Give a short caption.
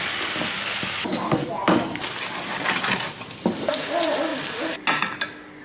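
Tomato sauce sizzling in a frying pan, with scattered knocks and scrapes of a wooden spoon against the pan.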